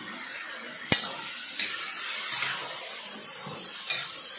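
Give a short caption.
Pork meatballs and holy basil being stir-fried: oil sizzling while a spatula scrapes and knocks against the pan.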